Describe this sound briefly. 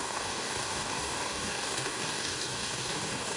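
Steady rush and splash of a water jet pouring from the rocks into a hot spring pool.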